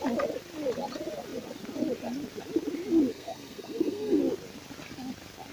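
Domestic pigeons cooing in the loft: a run of low, wavering coos that dies away about four seconds in.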